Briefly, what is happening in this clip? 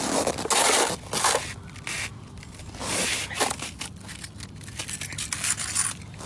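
Snow crunching and scraping in several short, irregular bursts, from footsteps in the snow and a hand pressing into it.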